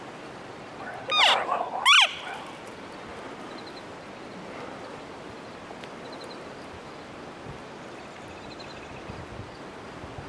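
Bull elk bugling in the rut: about half a second in, a rising squeal breaks into a loud, high whistle that drops off sharply, the whole call lasting about a second and a half.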